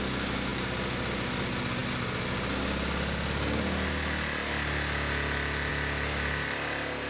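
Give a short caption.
Predator 1400 inverter generator pull-started on choke.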